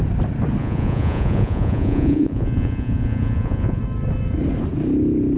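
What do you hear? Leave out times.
Motorcycle riding on the road, heard from the rider's camera: engine running under steady wind rush on the microphone.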